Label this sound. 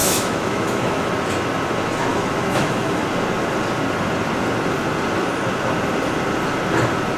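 ceramic pots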